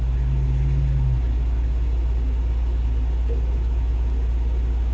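A steady low hum, joined at first by a slightly higher hum that stops about one and a half seconds in.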